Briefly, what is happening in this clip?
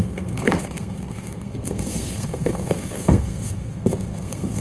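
Cardboard shipping box being slid and turned over on a table: faint scraping with a few scattered knocks.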